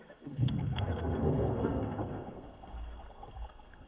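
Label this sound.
diver bubbles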